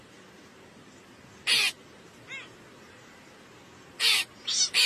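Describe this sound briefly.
Hooded crow cawing.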